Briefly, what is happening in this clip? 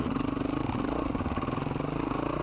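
Enduro motorcycle engine: a few short sputters.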